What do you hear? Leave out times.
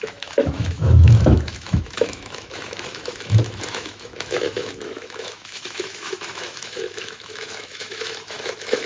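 Plastic bag of popcorn crinkling and rustling as it is handled and tipped upside down into a plastic jar.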